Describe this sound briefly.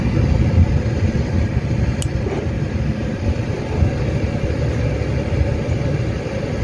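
Steady low rumble of a motor vehicle's engine.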